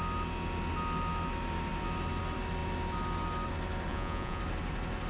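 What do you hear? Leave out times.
Diesel engine of a Cat asphalt paver running steadily at work.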